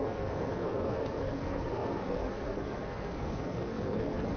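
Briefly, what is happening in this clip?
Thunderstorm: steady heavy rain falling.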